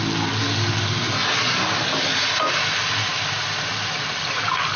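Water poured from a glass into a hot pot of chicken and potato curry, sizzling as it hits the oil while a wooden spoon stirs it. The pouring fades after about two seconds, and there is a single knock about two and a half seconds in.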